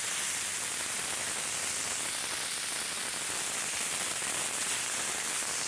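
Ground beef and onions sizzling steadily on a hot Blackstone flat-top griddle, a dense crackle like rain.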